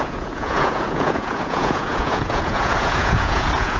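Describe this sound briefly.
Skis hissing and scraping over packed snow in swells with each turn, with wind buffeting the GoPro's microphone.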